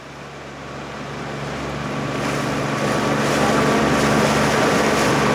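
Motorboat engine running with a steady low hum, under a rush of wind and water noise that grows steadily louder.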